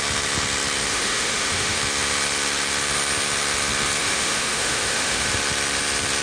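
Makita hammer drill running at a steady speed, its masonry bit boring into the mortar joint between a concrete foundation beam and brick.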